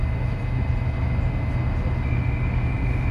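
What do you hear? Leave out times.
Moscow 2020 (81-775/776/777) metro train in a station.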